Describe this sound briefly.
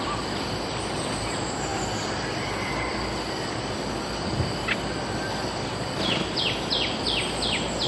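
Bulbuls calling.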